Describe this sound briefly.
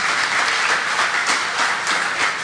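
Audience applauding, many hands clapping together.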